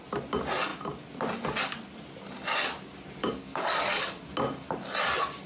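A kitchen knife scraping chopped cheese off a plastic chopping board into a bowl: a series of short scraping strokes with a few light knocks.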